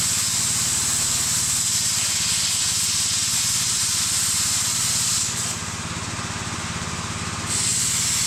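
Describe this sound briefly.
Plasma cutter torch cutting thin steel: a steady high hiss of the arc and compressed air.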